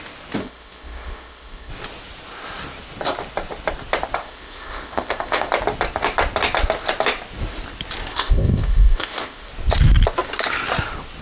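Metal parts clicking and knocking as engine parts are worked loose by hand, with a dense run of rapid clicks in the middle. Near the end come two heavy low thumps about a second and a half apart, the loudest sounds.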